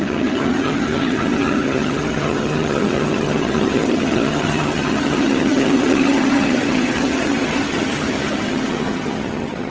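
Lionel Vision Line N&W Class A O gauge model steam locomotive and its passenger cars running at full speed around a tight O89 curve, a steady rolling rumble from the train on the track that swells a little and then eases near the end.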